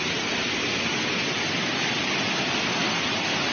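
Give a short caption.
Rushing water of a rocky stream below a waterfall, a steady rush that grows gradually louder.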